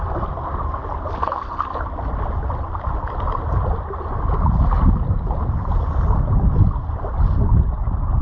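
Wind buffeting the microphone in gusts, over water splashing and lapping around a landing net dipped into the river.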